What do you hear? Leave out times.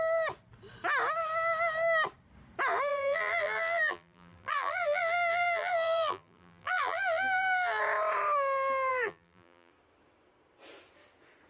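Dog vocalizing during a convulsive seizure.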